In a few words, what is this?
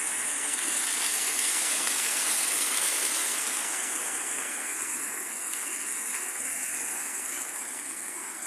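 water cascade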